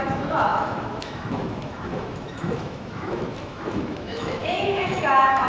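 Horse's hoofbeats at the trot on the arena's sand footing as the horse comes past, with people's voices talking about half a second in and again near the end.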